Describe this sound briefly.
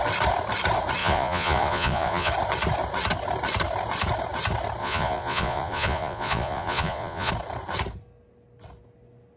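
Small battery-powered electric motor and gearing of a motorized breech mechanism running with a steady rattle of fast, even ticks.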